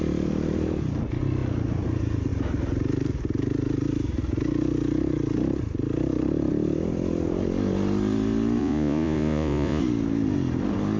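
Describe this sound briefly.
Yamaha dirt bike's single-cylinder engine under hard riding, revving up and down continuously with throttle and gear changes.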